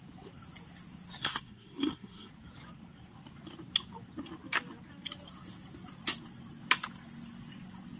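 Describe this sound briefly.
Crickets chirring steadily, with scattered short clicks and smacks of people eating river snails from their shells.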